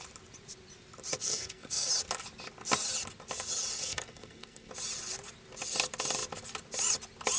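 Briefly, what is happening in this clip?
Hands handling and fitting together the plastic parts of a cordless drill.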